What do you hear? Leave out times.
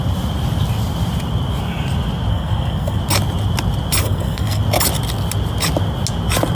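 Knife blade scraping in sharp, irregular strokes against a bundle of bark tinder and kindling while lighting a fire.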